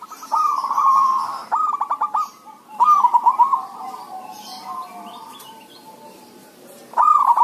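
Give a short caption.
Zebra doves (perkutut) cooing back and forth.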